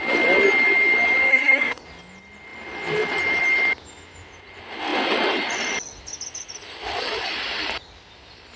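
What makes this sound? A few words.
radio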